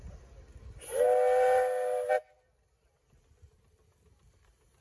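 A miniature railway locomotive sounds one whistle blast of about a second and a half, two notes together, starting about a second in, over a low rumble of the train running.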